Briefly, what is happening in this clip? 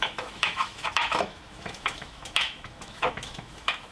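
Irregular metal clicks and clinks as bolts and nuts are started by hand on a Hardrace front upper camber arm's mounting bracket.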